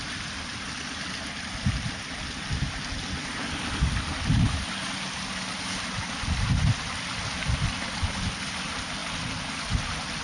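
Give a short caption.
Small stream trickling and gurgling steadily over a shallow muddy bed.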